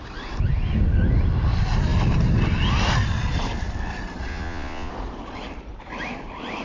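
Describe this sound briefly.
Brushless electric motor of a VRX Cobra 1/10 RC car on a 4S battery, whining and rising and falling in pitch as the throttle is worked.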